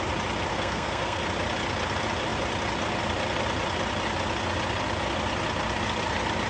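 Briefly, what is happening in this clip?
Heavy dump truck's diesel engine running steadily at an even, unchanging speed.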